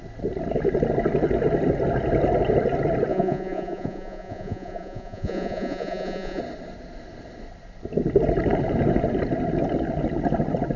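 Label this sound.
scuba regulator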